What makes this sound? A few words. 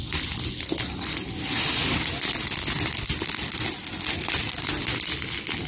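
fire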